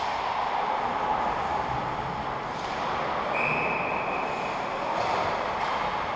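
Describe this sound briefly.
Ice hockey rink ambience.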